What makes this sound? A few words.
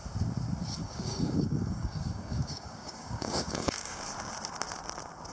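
wind noise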